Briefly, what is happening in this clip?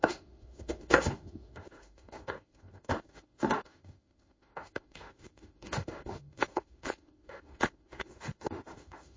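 Chef's knife chopping a peeled root vegetable on a bamboo cutting board: irregular single knocks of the blade through the vegetable onto the wood.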